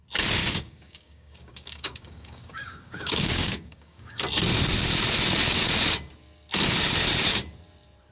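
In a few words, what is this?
impact wrench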